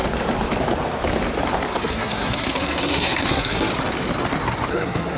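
Live steam model locomotive running on the layout's track, with a busy clicking of wheels and motion and a steam hiss that grows louder about halfway through.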